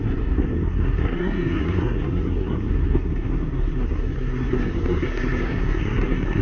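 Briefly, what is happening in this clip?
Motorcycle riding in city traffic: its engine runs steadily under heavy wind rush on the microphone, with surrounding traffic.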